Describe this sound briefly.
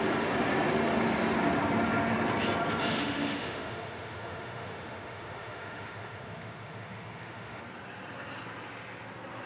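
Two diesel locomotives, ex-SAR 830 class Alco 872 and 8030, running light engine past.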